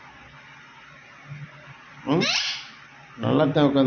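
Rose-ringed parakeet giving one short, harsh screech about halfway in, with quick rising sweeps. A voice speaks near the end.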